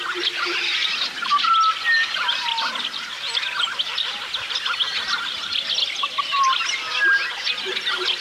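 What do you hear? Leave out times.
A dense chorus of many birds calling.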